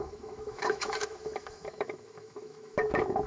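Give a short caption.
Underwater sound picked up by a diving camera.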